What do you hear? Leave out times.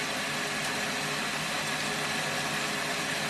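Steady whirring hum of a kitchen appliance fan.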